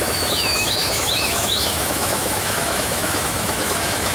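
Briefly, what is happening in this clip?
Large sawmill band saw running steadily as its blade cuts lengthwise through a big log.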